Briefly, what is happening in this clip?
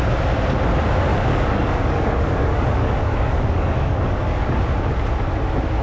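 Ferrari California's 4.3-litre V8 and tyres at a steady highway cruise: a continuous low drone of engine, road and wind noise with no change in speed.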